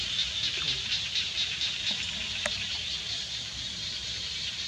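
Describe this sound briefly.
Steady high-pitched chorus of insects, likely cicadas, buzzing with a fast, even pulse.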